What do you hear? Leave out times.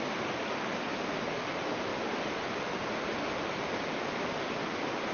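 Steady, even rush of running stream water.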